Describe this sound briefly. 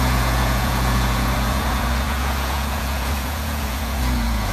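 Komatsu D20P bulldozer's diesel engine running loudly and continuously. Its engine speed drops and picks up again several times.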